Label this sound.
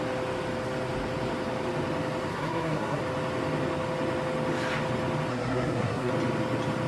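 metal shaper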